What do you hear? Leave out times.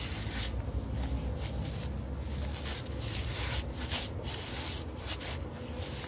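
Sock-covered feet stepping and scuffing on rough stone and dry leaves: irregular crunching and rustling of dead leaves and twigs, with scrapes of fabric on rock, over a steady low hum.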